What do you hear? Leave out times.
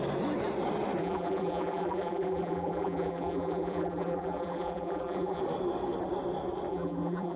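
Electric motor and geared drivetrain of a 1/10-scale RC rock crawler whining steadily as it crawls over dirt and stones.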